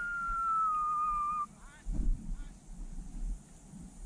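A long, steady whistle that slides slowly down in pitch and cuts off suddenly about one and a half seconds in.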